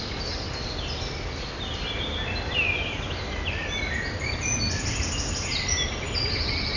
Binche, Belgium - On the spoil pile
On the huge spoil pile, Eurasian Blackcap concerto. Also people working in their home with a small bulldozer, massive planes coming from Charleroi airport and police driving on the road. If listening with an helmet, a special visitor on 19:21 mn ;-)
10 May, 11:45